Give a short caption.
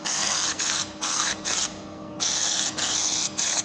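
Compressed-air spray gun applying a textured coating, hissing in many short bursts as the trigger is pulled and let go, with a few longer pauses.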